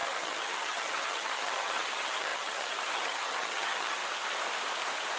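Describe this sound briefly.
Upper Yosemite Fall: a steady rushing hiss of falling water.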